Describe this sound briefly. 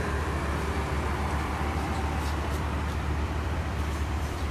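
Construction site noise: a steady low drone of running heavy equipment, with scattered knocks and clicks and faint voices.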